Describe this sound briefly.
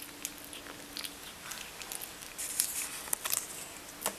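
Two-month-old kitten chewing wet cat food from a bowl: faint, quiet smacking and many small sharp clicks.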